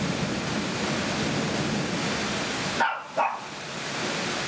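Heavy rain pouring down with a steady hiss. About three seconds in, a dog barks twice in quick succession.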